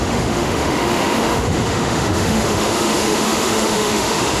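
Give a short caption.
Tobu 350-series limited express electric train passing through a station at speed without stopping: a loud, steady rush of wheel and running noise.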